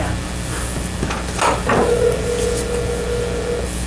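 A sharp click, then a steady ringing tone of about two seconds from a cell phone on speaker: the ringback of an outgoing call ringing at the other end, not yet answered.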